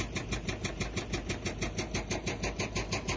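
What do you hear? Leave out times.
Excavator-mounted hydraulic breaker hammering rock with rapid, even blows over the excavator's diesel engine.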